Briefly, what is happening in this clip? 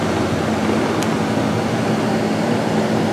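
Steady low hum and hiss of background room noise, like a fan or air conditioner running.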